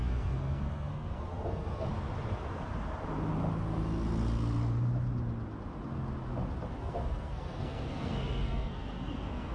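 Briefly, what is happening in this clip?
Street traffic: motor vehicles passing.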